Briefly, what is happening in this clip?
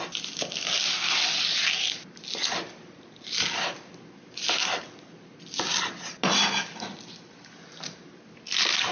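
Chef's knife chopping vegetables on a wooden cutting board.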